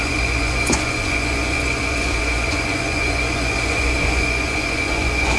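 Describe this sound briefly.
Plastic spatula scraping soft shea and avocado butter out of a glass bowl, with a few light clicks of spatula and glass, over a steady background hum with a thin high whine.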